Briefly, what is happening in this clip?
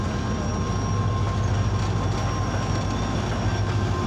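Passenger train rolling slowly into a station, heard from the carriage door: a steady rumble of wheels on the rails with thin, high-pitched wheel squeal.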